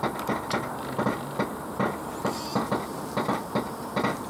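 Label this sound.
camcorder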